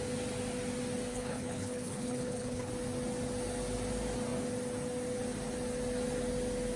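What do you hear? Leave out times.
Workshop machinery running steadily.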